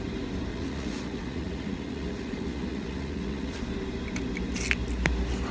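Steady low background hum, with a few small clicks and taps about two thirds of the way in as an eyebrow pencil and its clear plastic cap are handled.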